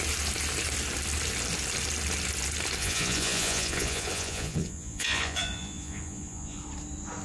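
Chicken curry sizzling in a pan, a dense steady hiss that stops abruptly about four and a half seconds in. A single sharp click follows, then only a faint steady high tone.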